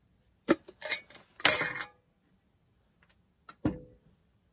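Hands fetching dried wild dagga flower petals: a sharp click under a second in, then two short rustles, and near the end a clink with a brief ring.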